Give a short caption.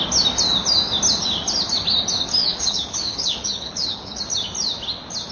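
Small birds chirping again and again over a steady background noise.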